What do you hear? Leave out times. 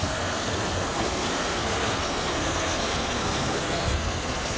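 A waterfall pouring steadily into a pool.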